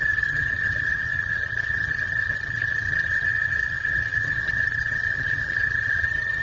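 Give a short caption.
Frogs trilling: a long, steady, high-pitched trill runs without a break.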